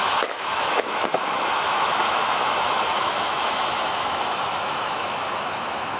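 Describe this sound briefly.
Jet airliner engines making a steady rushing noise that slowly fades.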